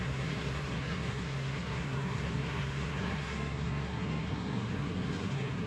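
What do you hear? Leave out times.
Vintage Frick circular sawmill running loud and steady, its large carbide-tipped circular blade sawing through a basswood log.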